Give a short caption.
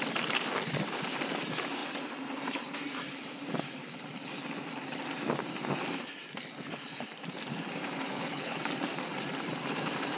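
Mountain bike ridden fast down a dirt downhill trail: a steady rush of wind on the helmet-camera microphone with tyre noise on dirt, and occasional short clatters of the bike over bumps.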